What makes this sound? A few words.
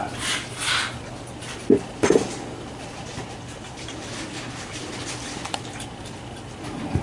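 grunt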